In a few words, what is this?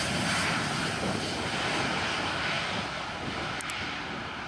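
jet airliner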